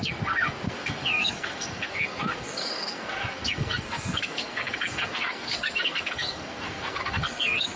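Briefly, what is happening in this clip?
Stripe-throated bulbuls giving dense, rapid runs of short, sharp chirping calls. A territorial wild bird is answering a caged decoy as a challenge.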